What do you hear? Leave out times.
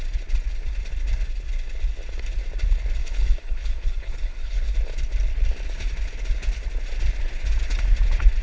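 Mountain bike clattering and rattling over a rocky, cobbled trail at speed, with many small knocks from the tyres and frame over the stones. Heavy wind rumble on the microphone runs under it.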